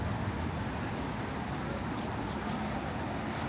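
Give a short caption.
Steady road traffic noise of a city street, with a heavier low rumble in the first moment.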